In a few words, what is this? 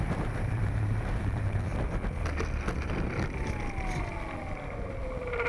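RC plane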